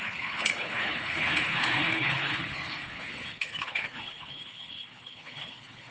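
A motor vehicle passes by, its noise rising and then fading over about three seconds. About three and a half seconds in come a few sharp metal clinks of a ring spanner on the scooter's variator pulley nut as it is tightened.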